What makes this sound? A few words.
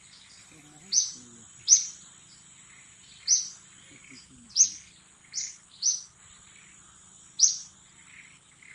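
bird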